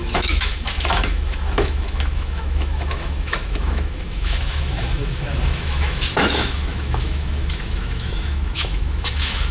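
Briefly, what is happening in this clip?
Plastic trunk trim being pulled loose and handled inside a car's trunk: scattered knocks and clicks.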